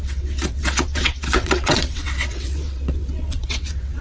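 Tarot deck being shuffled by hand: a run of quick, light card clicks and flicks that thins out after about two seconds, over a steady low hum.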